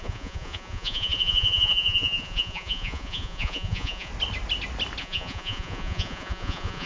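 A small songbird singing: a fast, slightly falling trill about a second in, followed by a run of quick, short chirping notes. Under it is a low rumble of wind on the microphone.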